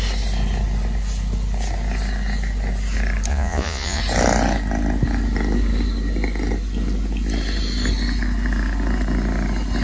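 Tabby kitten purring steadily, close to the microphone, while being petted. A brief louder sound breaks in about halfway through.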